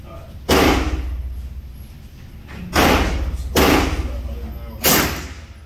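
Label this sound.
gunshot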